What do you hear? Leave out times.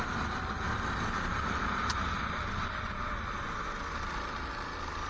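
Go-kart engine running at racing speed on an onboard camera, its pitch rising and falling with the throttle through the corners, under a heavy rush of wind and wet-track noise.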